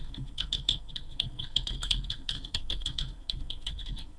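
Typing on a computer keyboard: a quick, irregular run of keystrokes that stops shortly before the end.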